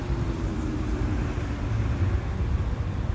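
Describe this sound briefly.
Road traffic: a steady low rumble of passing vehicles, with one vehicle engine accelerating past.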